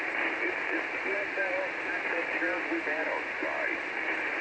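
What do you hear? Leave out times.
A voice heard over single-sideband on the 40-metre amateur band through a transceiver's speaker: thin, telephone-narrow speech over a steady hiss of band noise.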